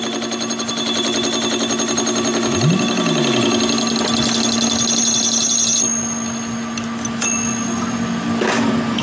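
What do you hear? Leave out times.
Metal lathe turning a steel workpiece: the tool cutting with a rapid fine chatter and a ringing whine over the steady spindle hum.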